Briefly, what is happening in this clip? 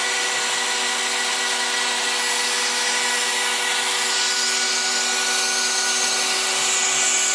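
Home-made CNC router's spindle running steadily as it cuts a wooden sign, a whine with several steady tones.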